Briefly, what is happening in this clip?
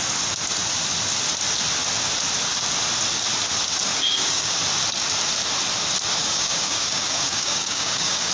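Heavy rain falling steadily on wet paving and a flooded road, with traffic passing on the wet road.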